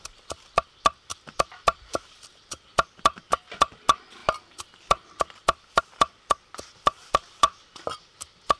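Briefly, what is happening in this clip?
A cleaver chopping garlic on a thick round wooden chopping board.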